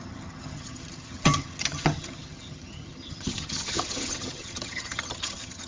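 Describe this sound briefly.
Polystyrene packing peanuts and plastic wrapping rustling and crinkling in a cardboard box as they are moved about, in irregular bursts.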